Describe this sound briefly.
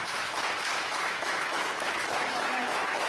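Steady applause from spectators cheering on a kettlebell lifter who is still working through her set.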